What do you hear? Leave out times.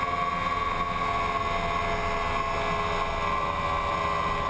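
Yamaha sport bike engine running hard on track, heard from the bike itself, its note rising and falling with throttle and gear changes.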